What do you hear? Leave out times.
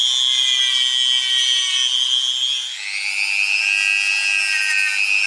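A few faint taps and scrapes.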